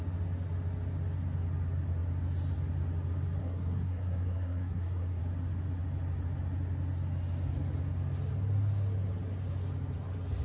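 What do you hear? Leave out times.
Komatsu PC3000 mining excavator heard from inside its cab: a steady low diesel engine drone with the hydraulics working as it digs and swings to load a haul truck. Short hisses break in several times.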